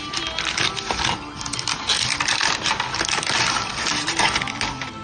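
Thin, crisp-baked brownie sheet topped with sliced almonds and chocolate chips being snapped into pieces by hand: a rapid run of sharp cracks and crackles, with the loudest snaps about two and a half and three and a half seconds in.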